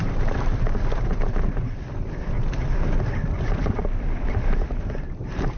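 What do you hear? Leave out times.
Mountain bike descending a rocky dirt trail at speed: loud wind rush on the microphone with tyre noise on dirt and scattered clicks and rattles from the bike over rough ground.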